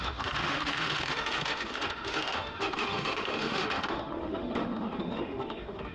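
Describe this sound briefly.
Plastic toy trains and Mega Bloks pieces rattling and clattering on a plastic track, in a few separate cuts.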